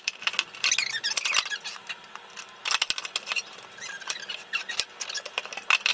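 Wet plastic squeaking and clicking as a filter cartridge is pushed and worked into the socket of a clear plastic water-filter dispenser tank. The sound is a run of short squeaks and small clicks in clusters.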